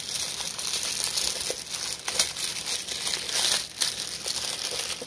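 Thin clear plastic bag crinkling and rustling as it is pulled open and peeled off a small battery pack by hand, in irregular crackles that are loudest about two and a half and three and a half seconds in.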